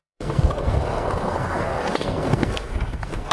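Skateboard wheels rolling on concrete with a steady rumble, broken by several sharp clacks of the board, the loudest just under half a second in.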